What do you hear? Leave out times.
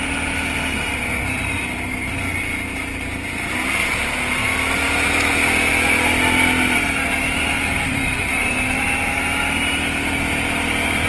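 Kawasaki ATV engine running under way, rising and falling in pitch several times as the rider speeds up and eases off.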